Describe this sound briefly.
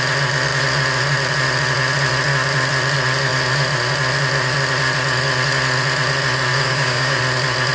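Traxxas Revo 3.3's two-stroke nitro glow engine idling steadily, freshly rebuilt with a replacement connecting rod; the owner suspects it is running rich.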